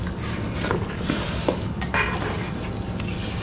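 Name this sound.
spatula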